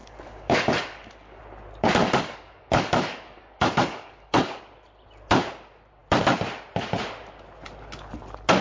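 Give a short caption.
CZ Shadow 2 9mm pistol firing rapid strings of shots, mostly in quick pairs, with short pauses between the strings.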